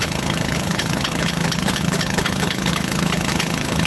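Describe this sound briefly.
Engine of a small water-well drilling rig running steadily, with a continuous hum and a fast, regular ticking over it.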